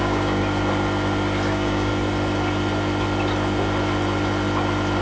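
Aquarium pump running: a steady low hum with a faint high tone over it.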